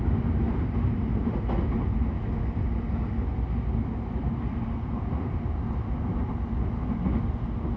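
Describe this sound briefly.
JR East E531 series electric train heard from inside a motor car (MoHa E531), running steadily at about 90 km/h: a continuous rumble of wheels on rail with motor and running noise.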